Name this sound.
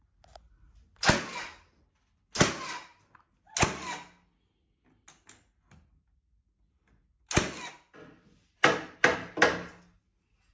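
nail gun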